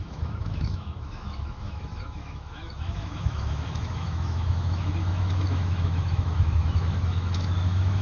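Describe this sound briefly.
School bus diesel engine, the Navistar DT466E inline-six, running as the bus drives along with a low steady drone.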